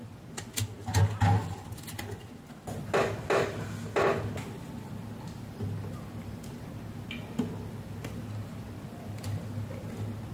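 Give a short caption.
Hands working on a wall fan's motor stator and its thread-bound lead wires: scattered light clicks and rustles in a few short clusters.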